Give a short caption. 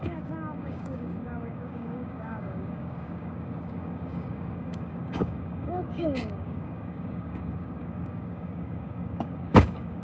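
Handling noise from a recording phone in a backpack: fabric rubbing and knocking against the microphone.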